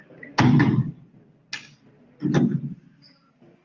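Handheld microphone being handled: a few sharp knocks and thumps, two of them loud, with a faint rubbing rumble between them.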